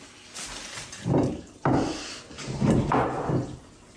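Several household knocks and thuds, the sharpest about one and a half seconds in, then quiet.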